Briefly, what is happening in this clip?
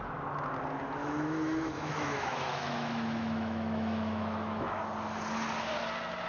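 Several sports cars' engines and exhausts at track speed through a corner, their overlapping engine notes rising and falling as they pass.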